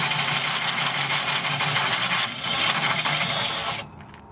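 Cordless drill spinning a hole saw in a tube notcher, cutting a thin slice off the notched end of a metal tube to dress the fit. The drill is released and the cutting stops about four seconds in.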